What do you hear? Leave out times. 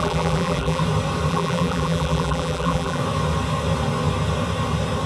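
Steady rushing roar of kitchen stove noise, with a faint hum under it, while a lit gas burner heats a wok of soup.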